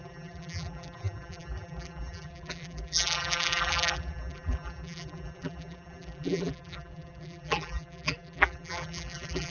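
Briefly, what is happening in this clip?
Stir-fried noodles, shrimp and vegetables sizzling in a frying pan, with a wooden spatula stirring and now and then knocking against the pan, over a steady low hum.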